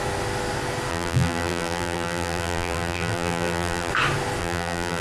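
A steady mechanical whir in the kitchen, with a dull knock a little over a second in and a sharp clink about four seconds in, the clink like a spoon against the metal pot as spices go in.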